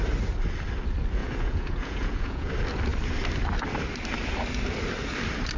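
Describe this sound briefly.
Mountain bike riding fast down a dirt singletrack: wind buffeting the bike-mounted camera's microphone over the sound of the knobby tyres on the dirt, with scattered clicks and rattles over bumps and stones.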